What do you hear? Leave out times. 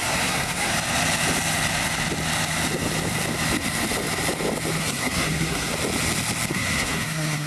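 John Deere 7700 Turbo combine's turbocharged diesel engine running steadily under load while harvesting canola, with the header and threshing machinery turning. A faint steady high whine runs over the engine's drone.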